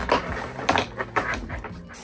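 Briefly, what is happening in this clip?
Clear plastic clamshell packaging being pried apart and handled, crackling with a string of sharp, irregular clicks and crinkles.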